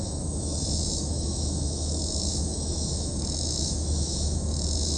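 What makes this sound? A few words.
insects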